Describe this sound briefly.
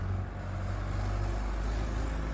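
Indo Farm 3065 DI tractor's diesel engine running as its front loader carries and raises a bucket of cotton.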